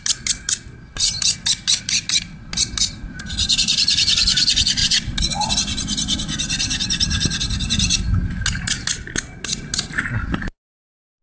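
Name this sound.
stone grinding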